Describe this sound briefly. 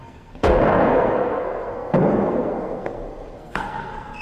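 A real tennis rally: racquet strikes on the hard ball and the ball thudding off the court's walls and penthouse roof, each impact echoing through the enclosed court.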